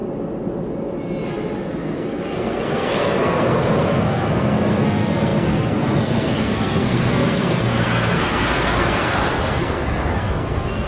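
Engines of a large four-engine transport aircraft running steadily, growing louder about three seconds in.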